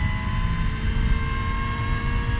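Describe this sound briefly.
Race car engine heard from inside the cockpit, pulling hard with revs climbing.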